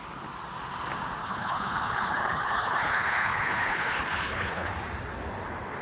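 A car passing by on the road: a rushing tyre-and-engine noise that swells to a peak about three to four seconds in, then fades.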